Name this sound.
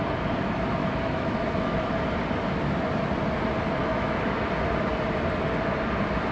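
jet engine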